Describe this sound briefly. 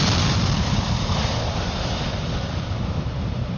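Boeing 747-400's four Rolls-Royce RB211 turbofans at takeoff thrust as the jet lifts off and passes close by.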